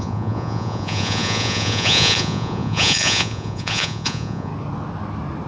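Cordless drill boring into aluminium profile in two short bursts, its whine rising and falling each time, followed by two sharp clicks.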